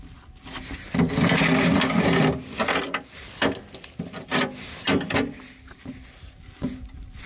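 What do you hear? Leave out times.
Small metallic clicks, ticks and scrapes as loose steel bolts are unscrewed by hand from an excavator's hydraulic tank cover and tools are handled.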